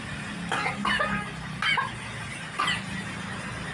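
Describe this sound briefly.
A young girl coughing in several short, sharp bursts, some in pairs.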